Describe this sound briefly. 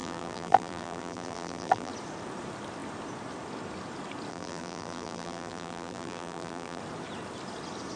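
A knife chopping a pickled cucumber on a wooden cutting board.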